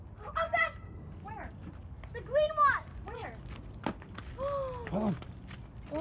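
Short, high-pitched calls from children's voices, rising and falling in pitch, with one sharp click about three and a half seconds in.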